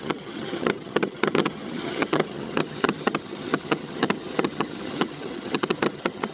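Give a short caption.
Fireworks display: a rapid, irregular barrage of sharp bangs and crackles from many bursts overhead, over a constant crackling hiss.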